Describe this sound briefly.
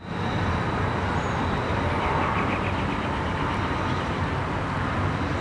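Steady low rumble.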